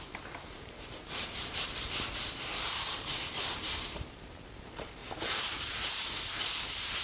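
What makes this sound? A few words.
scrub brush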